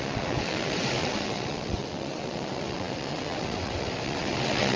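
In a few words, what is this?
ocean waves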